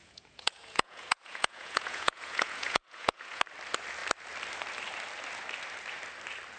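Audience applauding: at first a string of sharp, separate claps about three a second, then from about four seconds in a crowd clapping steadily, fading near the end.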